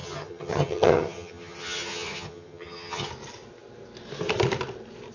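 Handling noise from a vinyl Funko Pop figure being lifted out of its cardboard box and clear plastic tray: scattered knocks and a brief rustle of packaging.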